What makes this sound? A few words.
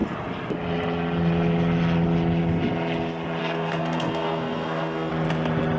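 engine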